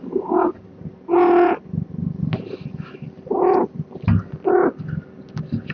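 Domestic cat calling in four short meows, the one about one and a half seconds in longest and loudest, over a low purr. A bump about halfway through as the cat brushes close to the microphone.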